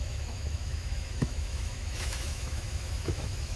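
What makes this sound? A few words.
monkey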